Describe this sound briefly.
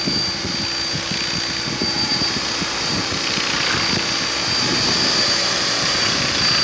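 Mikado Logo 600 electric radio-controlled helicopter in flight: a steady high-pitched motor and gear whine over the rush of the spinning rotor blades, swelling and fading as the model flies nearer and farther.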